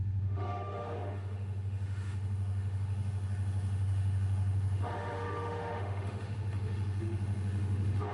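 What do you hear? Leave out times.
Diesel freight locomotive horn.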